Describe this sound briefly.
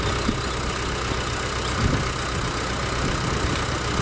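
Steady low mechanical hum, like an engine idling.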